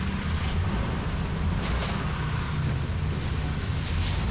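Street-market ambience: a steady low rumble with a crowd's background noise, and two brief louder sounds about one and a half and three and a half seconds in.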